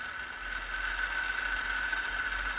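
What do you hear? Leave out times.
Line trolley travelling along an overhead earth-wire cable.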